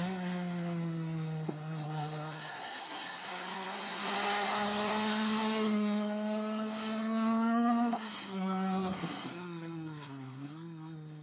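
Audi Sport quattro S1 Group B rally car's turbocharged five-cylinder engine at full throttle, passing close. The revs drop about two and a half seconds in, rise in one long pull to their loudest about seven and a half seconds in, drop sharply, and climb again near the end.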